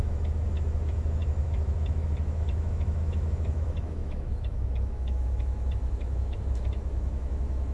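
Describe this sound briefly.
Steady low rumble of a semi-truck's engine and road noise inside the cab while driving.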